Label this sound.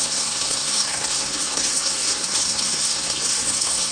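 water tap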